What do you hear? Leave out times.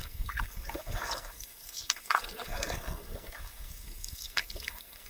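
Canoe paddle strokes.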